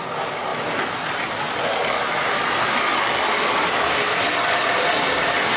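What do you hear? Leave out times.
Model railway train, a model Class 66 locomotive hauling coal wagons, running on the track with a steady mechanical whirr and rattle.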